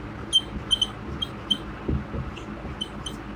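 Marker squeaking on a whiteboard while writing, a dozen or so short, high squeaks at irregular intervals.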